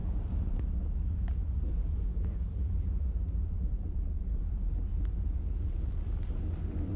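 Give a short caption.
Wind buffeting the microphone of a camera on a bicycle riding through a snowstorm.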